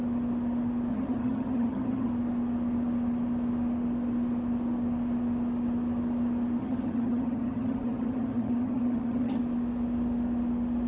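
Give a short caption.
A steady low hum at a single pitch over a faint hiss.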